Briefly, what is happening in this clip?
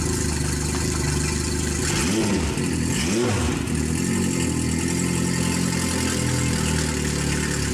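Yamaha 70 hp fuel-injected four-stroke outboard idling in neutral out of the water, its exhaust coming straight out through the propeller, which makes it louder than it runs in the water. The tone wavers briefly a couple of times.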